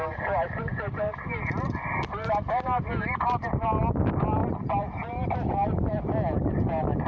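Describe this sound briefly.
A distant station's voice coming in on HF single sideband through the Elecraft KX2 transceiver's speaker, under a steady bed of band noise and static. It is the reply to a request for a signal report.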